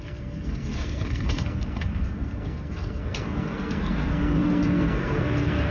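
Steady low rumble of a ship's machinery below decks, with scattered sharp clicks and knocks.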